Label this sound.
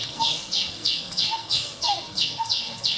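animal call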